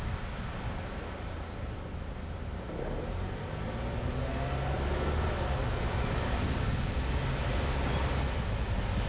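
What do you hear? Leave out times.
Car driving on a town street.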